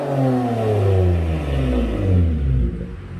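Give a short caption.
Toyota Camry with its muffler and both resonators deleted, revved in several quick blips.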